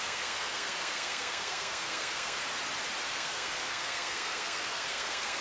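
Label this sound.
static noise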